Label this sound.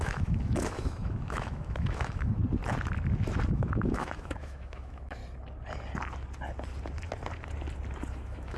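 footsteps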